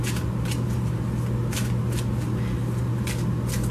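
A steady low hum with soft, irregular clicks and rustles scattered through it, several to a second at most.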